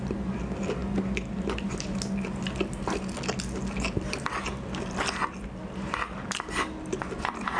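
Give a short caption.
Close-miked eating sounds: chewing with a rapid run of wet clicks and smacks, and wooden spoon and fork tapping and scraping on a wooden plate as braised pork leg is pulled apart.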